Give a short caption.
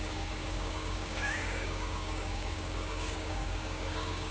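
15 ppm bilge water separator's electric pump motor running steadily, a constant hum with several steady tones.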